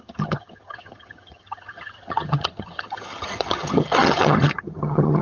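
Pool water sloshing and splashing around a camera held underwater, muffled at first with small clicks. It grows louder, with heavy splashing as the camera comes up through the surface about four seconds in.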